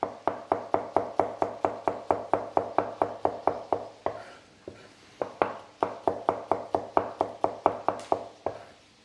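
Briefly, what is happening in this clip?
Chef's knife slicing shallots on a wooden chopping board.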